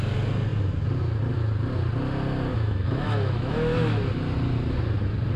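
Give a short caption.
Honda CB500X's parallel-twin engine running at low speed, its pitch rising and falling repeatedly with small throttle changes during slow-speed manoeuvring.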